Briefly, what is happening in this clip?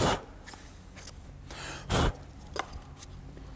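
Handling and rummaging sounds.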